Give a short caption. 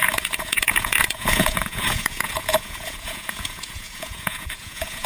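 Mountain bike rolling downhill on a forest track thick with fallen leaves: tyres rustling through the leaves, with frequent sharp clicks and rattles from the bike over bumps, picked up through the handlebar-mounted camera.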